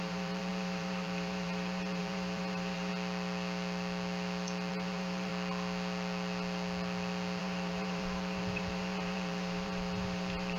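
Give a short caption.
Steady electrical mains-type hum from the critter camera's recording circuit.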